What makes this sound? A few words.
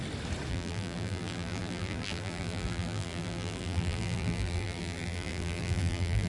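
fountain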